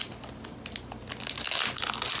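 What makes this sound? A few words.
plastic wrapper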